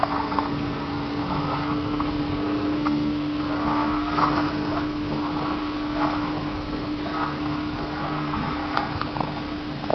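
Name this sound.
footsteps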